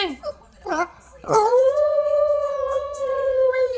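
A Boston terrier howling at a cue to sing: two short rising-and-falling yelps, then from about one and a half seconds in, one long steady howl held until it breaks off at the end.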